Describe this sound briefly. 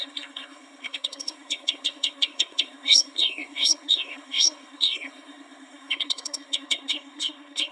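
Long-tailed shrike (cendet) singing in rapid chattering phrases of short, sharp repeated notes, some sliding downward.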